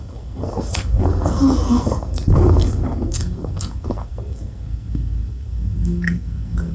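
Close-up chewing of a sugar-coated marshmallow Peep, with scattered short wet mouth clicks and smacks.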